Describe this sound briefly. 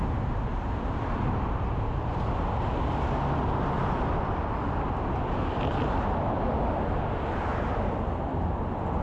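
Steady road and wind noise from a car driving on city streets.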